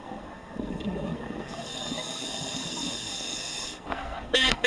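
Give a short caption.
Scuba diver breathing through a regulator underwater.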